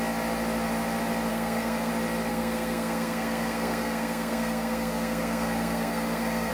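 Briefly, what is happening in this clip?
Steady electrical hum with a low hiss underneath, several fixed tones held unchanging.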